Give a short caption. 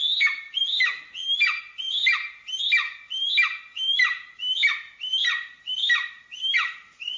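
Yellow-headed caracara calling.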